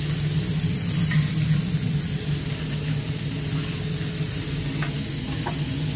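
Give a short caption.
Burgers sizzling steadily as they grill, over a steady low hum, with a few faint clicks.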